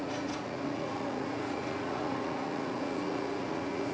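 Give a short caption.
Railroad track renewal machine replacing wooden ties with concrete ties, running with a steady mechanical hum and dense working noise, broken by a few sharp knocks.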